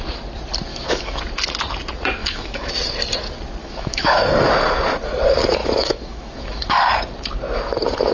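Chopsticks and a wooden spoon clicking and scraping against a bowl of rice noodles in broth. Then come loud slurping sips of hot broth from the wooden spoon: a long one about four seconds in and another shorter pair near the end.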